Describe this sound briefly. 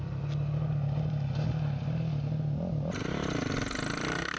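The 2008 Honda CRF450R's single-cylinder four-stroke engine heard from a distance, running at a steady low pitch as the bike comes down a steep hill.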